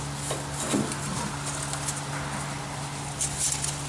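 A few faint light knocks and clicks as a steering shaft's collar is slid onto the splined steering-gear input shaft, the clearest about a second in, over a steady low hum.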